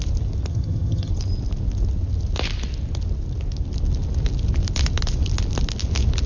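Wood fire crackling in a fireplace over a steady low rumble, with one sharp pop about a third of the way in and the crackles coming thicker in the second half.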